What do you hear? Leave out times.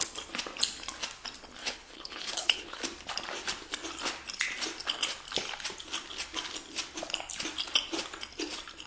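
Close-miked ASMR eating sounds of fresh grapes: juicy bites and chewing, a dense run of small wet clicks and crunches from two people eating.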